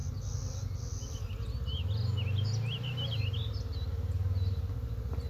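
Honey bees buzzing steadily around an opened hive worked without smoke, so the bees are stirred up. A small bird chirps several times in the middle.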